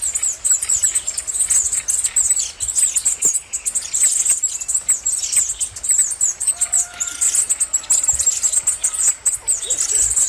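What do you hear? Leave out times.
Red-necked tanager (saíra-militar) singing: a continuous stream of rapid, very high-pitched notes.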